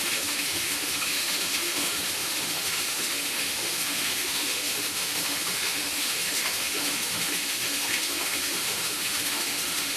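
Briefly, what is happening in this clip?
Water running steadily from a tap into a bathtub, a constant even rush with no break.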